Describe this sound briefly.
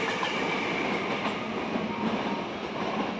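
Hankyu 7000-series electric train running past a station platform: a steady rumble of wheels on rail with occasional clicks.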